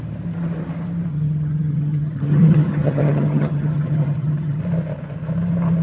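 Off-road 4x4's engine running under load, its pitch dropping and rising again, with a louder surge about two and a half seconds in.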